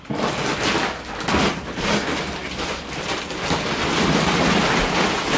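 Clear plastic wrap around a memory foam mattress rustling and crinkling as it is handled and pulled, with a few sharper crackles.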